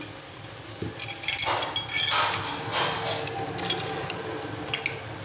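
Metal wood drill bits clinking against each other as they are handled, a few light, scattered clicks with a short metallic ring.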